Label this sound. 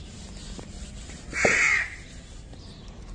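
crow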